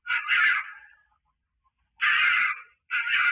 Fox Screams
The sound of a wild fox screaming in our neighborhood in the middle of the night. This could be used as a pained yell of some sort. This sound is a part of the Screaming/Vocal Horror pack.